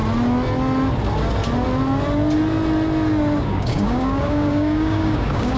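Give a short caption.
BMW M3 rally car's engine heard from inside the cockpit at stage speed, the revs climbing and dropping again and again through gear changes and lifts. Stones off the gravel road tick against the car now and then.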